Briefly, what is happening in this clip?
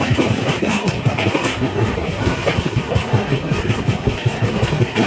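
Patna Janshatabdi Express running at speed, heard from inside a coach: a steady heavy rumble with a rapid, continuous clatter of wheels on the track.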